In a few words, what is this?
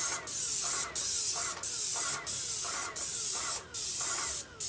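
paint sprayer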